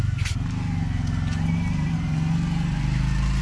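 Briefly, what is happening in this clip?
A vehicle engine running steadily with an even, low hum. It starts abruptly and holds at a constant pitch.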